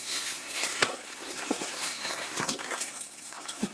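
Footsteps crunching and rustling through dry fallen leaves: irregular crackles and rustles.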